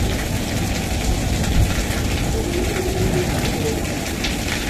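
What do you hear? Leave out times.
Heavy rain falling steadily, with many sharp ticks of drops striking close by.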